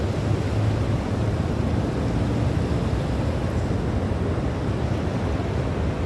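Steady low rumble of wind and sea surf, with wind buffeting the microphone.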